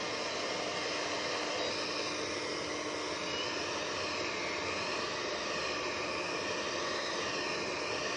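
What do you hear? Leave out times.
Hair dryer blowing steadily on a wet kitten just out of its flea bath.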